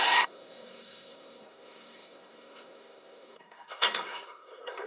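A stationary woodworking machine with its dust hose runs steadily and cuts off abruptly about half a second in. A faint low hum follows. Around four and five seconds in come a few light knocks and scrapes of a wooden strip being set against the aluminium crosscut fence of a sliding-table saw.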